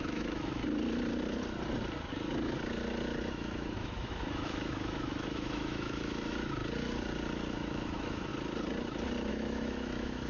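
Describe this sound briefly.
KTM dirt bike engine running under a rider on singletrack, its pitch rising and falling with the throttle.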